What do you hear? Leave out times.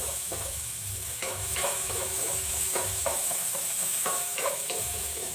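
Onion, garlic, ginger and tomato sizzling in hot oil in a stainless steel wok while a spatula stirs them, with frequent clicks and scrapes of the spatula against the pan. It is the sauté stage, the tomatoes softening.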